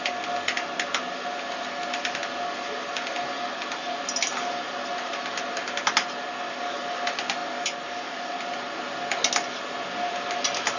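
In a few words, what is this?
knife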